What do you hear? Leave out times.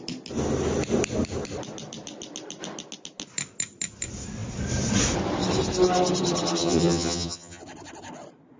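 Gas blowtorch flame hissing steadily on a thin spring-steel rod.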